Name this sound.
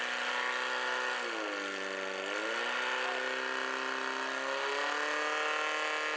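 fire pump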